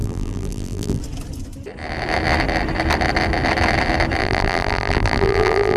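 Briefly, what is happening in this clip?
Road and engine noise inside a moving car.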